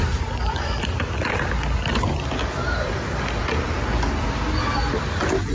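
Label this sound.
phone handling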